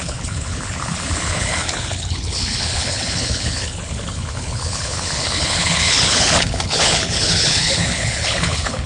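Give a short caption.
Lego Technic model car driven by two Power Functions large 9-volt motors running over wet concrete: a hissing whir of motors, gears and wet tyres that swells several times as the car passes close, with a few sharp clicks.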